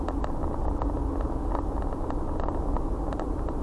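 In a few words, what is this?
car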